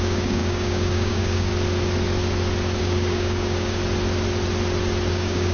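Steady hiss with a low electrical hum running under it, unchanging throughout: the recording's background noise.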